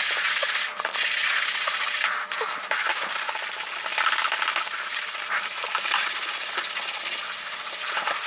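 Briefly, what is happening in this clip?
Hand sanding a sheet of wooden kit parts with 220-grit sandpaper wrapped around a sanding block.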